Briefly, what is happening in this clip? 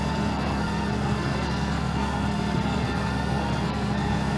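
International DT466E 7.6-litre inline-six turbo diesel running steadily at idle, with a steady whine riding over the engine note.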